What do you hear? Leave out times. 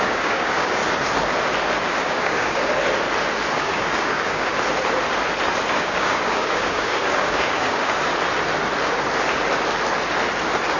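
A large audience applauding steadily in a standing ovation.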